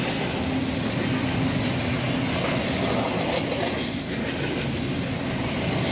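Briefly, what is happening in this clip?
Double-stack intermodal well cars of a freight train rolling steadily past, steel wheels running on the rails with a clickety-clack.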